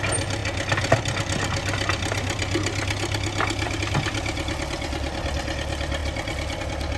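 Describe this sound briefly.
Vintage Ruston Bucyrus 19-RB cable-operated backhoe working, its engine running steadily throughout.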